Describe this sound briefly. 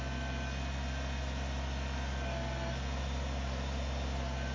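Kubota compact tractor's diesel engine running steadily at work.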